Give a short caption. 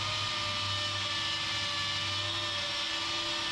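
Electric power tool running steadily, buffing a stainless-steel exhaust pipe with a felt polishing wheel: an even whine whose pitch wavers slightly.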